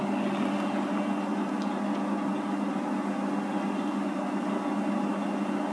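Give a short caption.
A steady low hum with a hiss over it.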